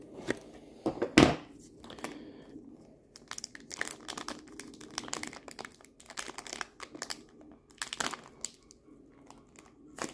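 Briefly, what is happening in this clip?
Foil wrapper of a Magic: The Gathering booster pack crinkling and crackling as it is snipped open with scissors and handled, in irregular sharp crackles.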